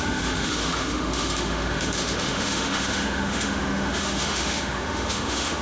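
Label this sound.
washing machine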